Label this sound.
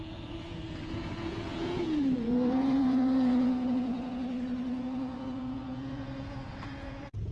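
engine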